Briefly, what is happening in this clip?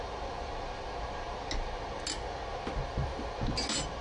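Scattered metallic clicks and clinks of a 6 mm Allen key on an M8 socket-head bolt as it is tightened into the tailstock's aluminium clamp block, over a steady faint hum.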